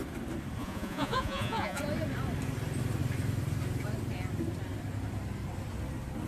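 Steady low rumble of road traffic, swelling around three to four seconds in, under voices talking at the table.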